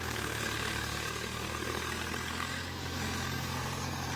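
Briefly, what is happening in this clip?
Tractor diesel engine running.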